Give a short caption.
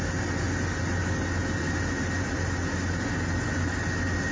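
Steady aircraft engine noise.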